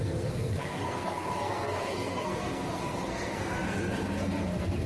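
Ambient noise of a crowded outdoor walkway with a low rumble, with a faint steady tone coming in about half a second in.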